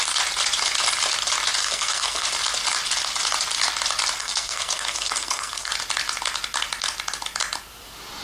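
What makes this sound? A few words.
crackling noise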